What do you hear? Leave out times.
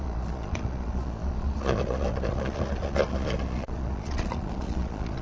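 Small pieces of wooden kindling being pushed by hand through the firehole of a model steam locomotive's firebox, giving scattered clicks, knocks and scrapes of wood on metal over a steady low background rumble.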